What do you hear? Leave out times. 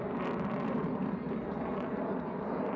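Jet noise from an F-22 Raptor's twin Pratt & Whitney F119 turbofan engines as the fighter manoeuvres overhead: a loud, steady rumble with a few brief crackles.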